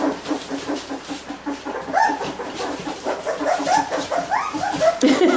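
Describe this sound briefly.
Dalmatian puppies, about three weeks old, whimpering and squealing as they jostle to nurse from their standing mother.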